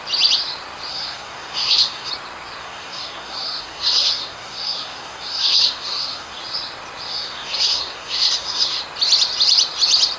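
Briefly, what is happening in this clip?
Small songbirds chirping.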